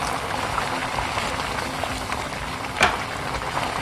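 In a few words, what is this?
boiling porridge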